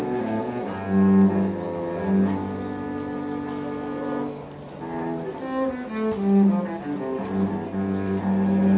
Gent, België - Street cellist
Sint-Baafsplein. A good cello player. That's a good-lookin' city right there Ghent !